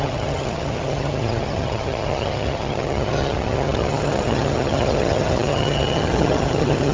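Outdoor ambience dominated by a low wind rumble on the microphone, growing louder and gusty near the end, with a single brief high bird whistle about five and a half seconds in.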